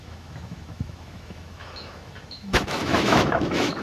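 Baby activity jumper clattering and rattling as the baby starts bouncing in it: a sudden dense run of plastic knocks and rattles begins about three seconds in and keeps going.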